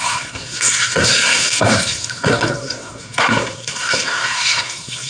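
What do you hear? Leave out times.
Chicken pieces sizzling in hot oil in a frying pan while a silicone spatula stirs and turns them, with a few sharp knocks and scrapes against the pan.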